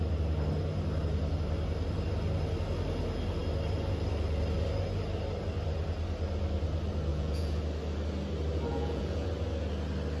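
WDP4 diesel-electric locomotive pulling slowly into the platform close by, its EMD two-stroke diesel engine running with a loud, steady low drone over the rumble of the train.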